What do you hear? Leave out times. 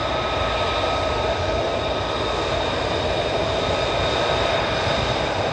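F-35 fighter's Pratt & Whitney F135 jet engine running at taxi power.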